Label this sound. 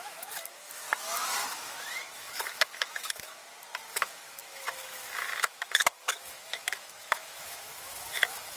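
cloth rubbing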